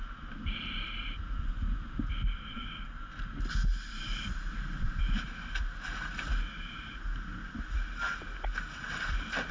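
Fire venting out of a doorway in a low, uneven rumble, with wind and handling noise on a helmet-mounted microphone and scattered knocks. Short high beeps sound on and off about five times.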